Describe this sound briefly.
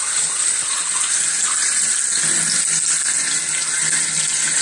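A thin stream of tap water running steadily from a bathroom basin faucet into the ceramic sink bowl and drain.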